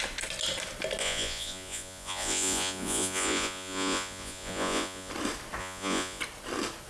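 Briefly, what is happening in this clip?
Close-miked chewing of crunchy Oreo O's cereal.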